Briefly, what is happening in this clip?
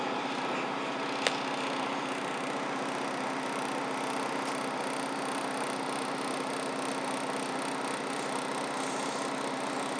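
Steady running noise inside a moving diesel passenger train: an even engine hum under the rush of wheels on the rails.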